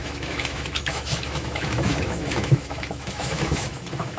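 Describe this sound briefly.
A litter of Siberian husky puppies lapping and chewing soaked puppy chow from a dish: an irregular, busy run of small clicks and smacks.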